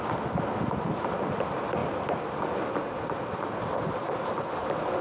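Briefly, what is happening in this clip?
Onewheel Pint electric board rolling over pavement: a steady rush of tyre noise.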